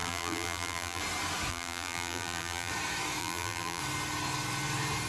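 Small handheld hair dryer running steadily: an even whir of motor and rushing air.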